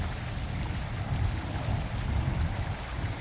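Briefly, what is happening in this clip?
Steady splashing and trickling of water running over the rocks of a backyard pond, with irregular low rumbles of wind buffeting the microphone.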